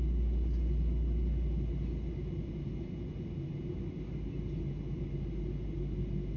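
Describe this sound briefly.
Jet airliner cabin noise in cruise: a steady, loud rumble of engine and airflow.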